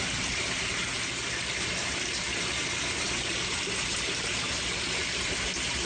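Aquaponics system water running into the tank: a steady, unbroken rush of flowing water.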